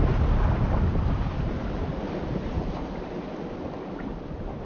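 Wind buffeting the microphone over the steady wash of sea surf. The low wind rumble eases off after about two seconds.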